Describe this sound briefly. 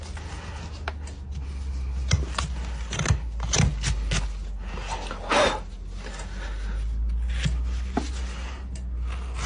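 Horse hoof being trimmed with farrier's tools: irregular sharp snips and clicks as the horn is cut, over a low steady hum.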